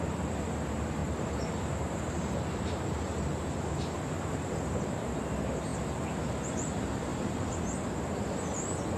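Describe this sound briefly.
A freight train rolling along the track at a distance: a steady low noise with no change in level.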